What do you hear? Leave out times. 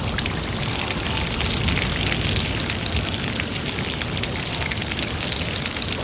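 A steady rushing noise that grows gradually louder.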